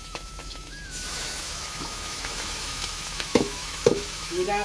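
Food sizzling in hot oil in a pan, growing louder about a second in, with two sharp knocks near the end.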